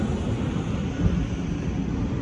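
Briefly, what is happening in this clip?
Jet engines of an Airbus A319-132 (IAE V2500 turbofans) in flight overhead.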